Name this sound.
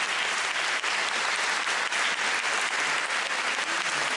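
applause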